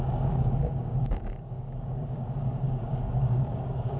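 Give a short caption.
Steady rumble of wind on the microphone and tyre noise from a bicycle being ridden, with a couple of brief dips in level.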